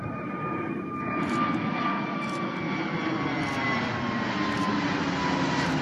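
Airbus A320neo's CFM LEAP-1A turbofans at climb-out power, a steady rush of jet noise with a whining tone that slowly falls in pitch as the aircraft passes. It grows louder about a second in.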